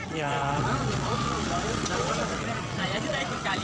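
Honda motorcycle engine idling with a low, steady hum, under people's chatter.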